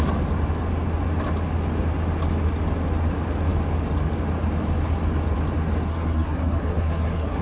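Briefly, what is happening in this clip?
Steady road and engine drone heard from inside a car cruising on a highway.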